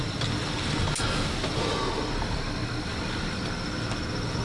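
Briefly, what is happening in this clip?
Insects chirring in a steady, high continuous trill over a low steady rumble.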